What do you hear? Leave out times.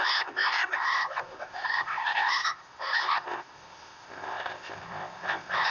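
Amazon parrots calling.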